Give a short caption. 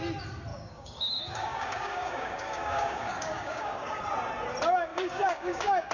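Indoor volleyball play in an echoing school gym.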